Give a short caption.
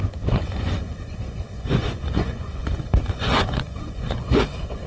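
Irregular soft taps and knocks with some rustling, about seven in all.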